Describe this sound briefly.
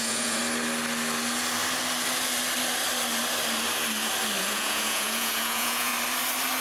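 Super stock diesel pickup trucks pulling a sled under full load: the engine is held at high revs with a wavering note while the turbocharger whistle climbs slowly to a high pitch.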